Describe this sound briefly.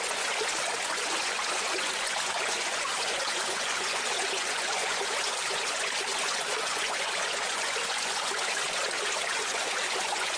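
Steady sound of running water, like a flowing stream, with fine crackles in it.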